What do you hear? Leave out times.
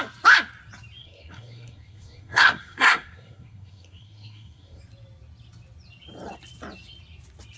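A puppy barking: four pairs of short, high barks, the third pair fainter than the rest.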